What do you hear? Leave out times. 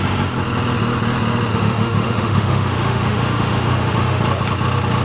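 2006 Ski-Doo snowmobile's liquid-cooled two-stroke engine idling steadily inside an enclosed trailer.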